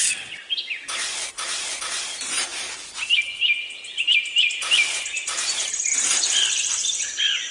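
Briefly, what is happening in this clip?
Small metal hand trowel digging and scraping damp sand in repeated short strokes, while birds chirp in quick runs of falling notes.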